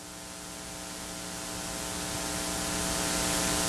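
Electrical mains hum with a hiss, growing steadily louder.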